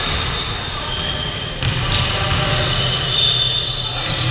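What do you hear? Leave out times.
Basketball game on a hardwood gym court: a ball bouncing.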